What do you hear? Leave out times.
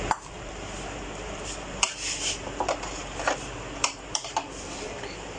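A metal utensil stirring chopped onion into beaten egg in a ceramic bowl, with scattered light clinks and scrapes against the bowl.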